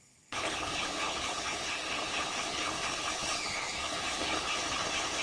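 Electric meat grinder running steadily under load, mincing raw fish fillet, with a steady motor whine and grinding noise. It sets in abruptly under half a second in.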